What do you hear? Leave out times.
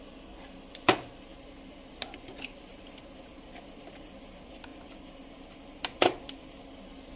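Steel sockets clinking against each other and the socket rail as they are handled: a handful of separate sharp metal clicks.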